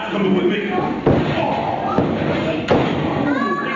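Two sharp blows landing between wrestlers in the ring, about a second and a half apart, over crowd shouting.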